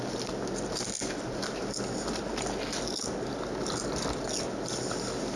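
Clear plastic packaging crinkling, with irregular sharp crackles, as a small packet is bitten at and pulled to open it.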